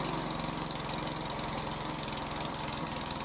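Hyundai HYM430SPER lawnmower's 139cc petrol engine running steadily just after a cold electric start, with a fast, even firing beat.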